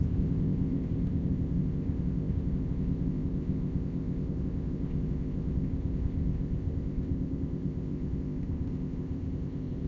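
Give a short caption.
Airbus A320 jet engines at takeoff power heard from inside the passenger cabin during the takeoff run: a loud, steady low rumble of engine and runway noise.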